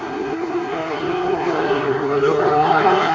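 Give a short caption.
Ferrari 488's twin-turbo V8 accelerating hard out of a corner, its note rising steadily in pitch and growing louder as the car comes past.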